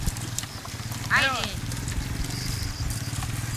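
Small dirt-bike engine idling steadily with a low, even putter, and a short high call that falls in pitch about one and a half seconds in.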